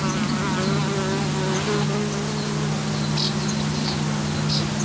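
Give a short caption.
Honeybees buzzing around an open brood comb: a steady low hum.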